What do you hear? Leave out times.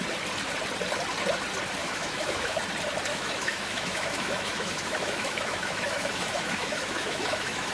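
Water trickling steadily into a small pond, an even splashing hiss with a few faint knocks now and then.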